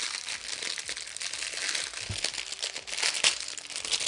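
Clear plastic packaging crinkling and rustling in the hands as a small wrapped item is unwrapped: a continuous run of irregular crackles.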